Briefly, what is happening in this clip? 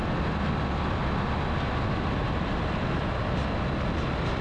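Onboard sound of a vehicle engine pulling uphill under heavy wind noise.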